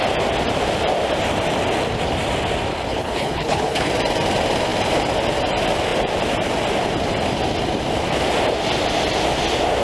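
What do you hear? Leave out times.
A 9 hp kart engine running continuously at racing speed through corners and a straight, heard from an onboard camera, loud and steady with no breaks.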